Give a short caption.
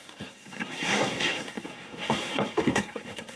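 A cardboard box being opened by hand.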